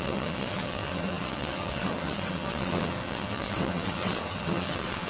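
Sakurai five-colour offset printing press with an anilox coating unit running in production: a steady mechanical din with a low hum that pulses in a regular rhythm.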